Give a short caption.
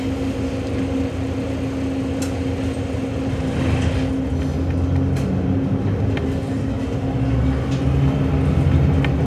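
Inside a city bus.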